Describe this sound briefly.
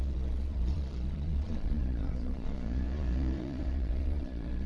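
A diesel bus's engine and Allison automatic gearbox heard from inside the cabin, a steady low rumble throughout.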